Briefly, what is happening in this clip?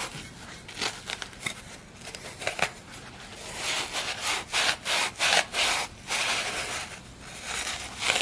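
Scouring sponge scrubbing wet metal binocular parts in quick back-and-forth strokes. It comes in several bursts broken by short pauses.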